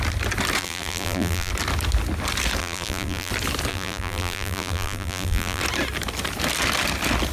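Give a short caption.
Polythene bag crinkling and boiled paddy straw rustling as hands pack the straw tightly into the bag, with irregular crackles throughout over a low rumble.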